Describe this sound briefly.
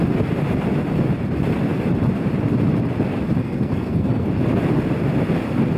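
Gale-force wind blasting straight onto the camera microphone.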